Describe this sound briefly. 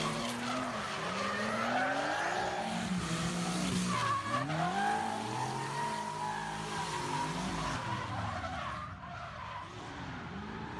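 Porsche V8 engine in a drifting Nissan Silvia S14, revving up and falling back over and over through the slides, with tyre squeal from the sliding rear wheels.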